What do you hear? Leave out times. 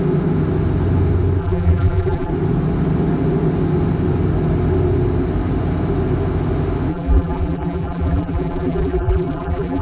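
Dash 8 Q400's Pratt & Whitney PW150A turboprops and six-bladed propellers at climb power, heard inside the cabin.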